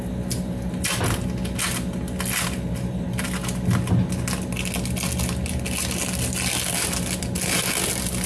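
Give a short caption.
Plastic wrapper being peeled off a processed cheese slice: a few sharp crackles.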